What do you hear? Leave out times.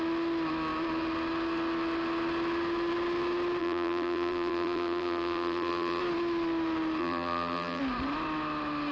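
Honda CBR600 F2's inline-four engine running at steady cruising revs.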